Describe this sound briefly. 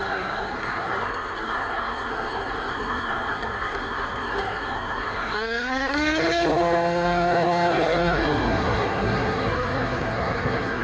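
FX61 flying wing's electric motor and propeller, heard from on board.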